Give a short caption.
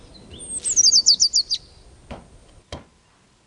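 Small birds chirping in short, scattered phrases.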